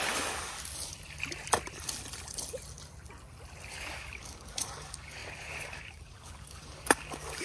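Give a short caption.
Gentle surf of a calm sea.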